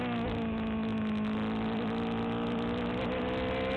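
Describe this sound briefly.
Swift DB4 Toyota Atlantic racing car's 1.6-litre Toyota four-cylinder engine at full throttle, heard onboard.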